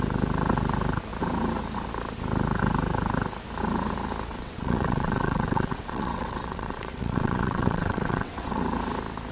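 Tabby mother cat purring as her kittens nurse. The purr runs in even stretches of about a second, breaking briefly with each breath.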